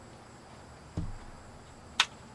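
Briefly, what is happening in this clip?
Sig Sauer P365 trigger being pulled dry.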